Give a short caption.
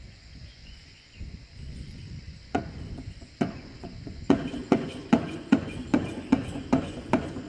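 Jhakri shaman's dhyangro frame drum beaten by hand.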